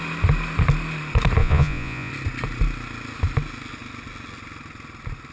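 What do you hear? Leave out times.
Honda FourTrax ATV's single-cylinder engine running at a steady pace on a gravel trail.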